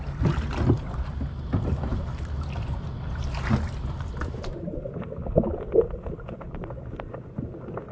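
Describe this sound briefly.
Water splashing and dripping as a plastic sieve is dipped beside a kayak to scoop out a floating plastic bottle, with small knocks and clicks.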